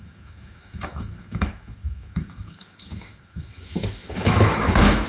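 Small plastic clicks as the dishwasher's rinse-aid dispenser cap is handled, then near the end a louder rattle with one sharp clunk as the dishwasher door is lifted.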